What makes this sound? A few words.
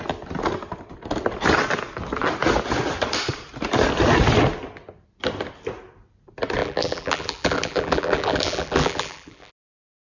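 toy packaging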